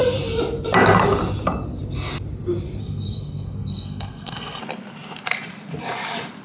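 A ceramic coffee cup set down on its saucer with a sharp, ringing clink about half a second in. Softer handling and rubbing sounds follow, with a small click as the lid of a woven rattan box is opened near the end.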